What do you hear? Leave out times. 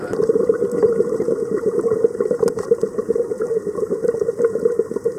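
Scuba diver breathing through a regulator, heard underwater.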